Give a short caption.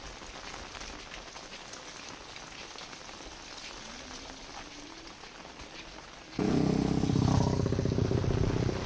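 Heavy rain falling steadily, its loudness jumping up and down abruptly several times.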